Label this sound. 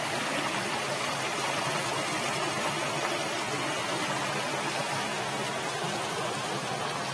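stream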